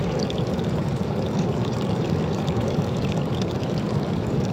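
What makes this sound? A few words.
waterfall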